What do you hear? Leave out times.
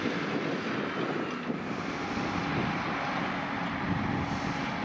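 Tractor engine running steadily as the tractor drives across a grass field, heard against heavy wind noise on the microphone, with a few sharp clicks.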